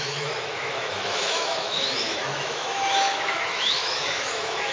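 Electric radio-controlled race car lapping a track, its motor whine rising in pitch several times as it accelerates out of the corners.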